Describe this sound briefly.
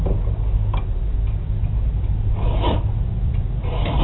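Round file rasping across the steel spine of a balisong blade in a vise, cutting rope-pattern filework notches.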